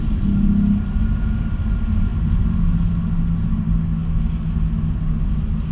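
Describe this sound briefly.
Acura TL SH-AWD's 3.7-litre V6, fitted with a Takeda short-ram intake and Magnaflow exhaust, cruising at a steady speed: a low exhaust drone mixed with road rumble, heard inside the cabin.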